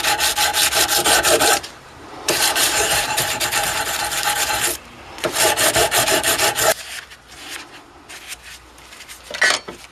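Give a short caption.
Metal file rasping in rapid strokes across the weld on a steel motorcycle kickstand clamped in a vise, smoothing the weld down, in four runs broken by brief pauses.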